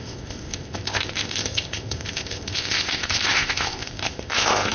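A foil trading-card pack wrapper crinkling as it is handled and torn open, with a louder rip near the end.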